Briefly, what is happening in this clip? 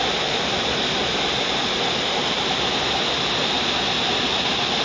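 Hot-spring waterfall pouring over rocks into a river pool, with river rapids running nearby: a steady, even rush of water.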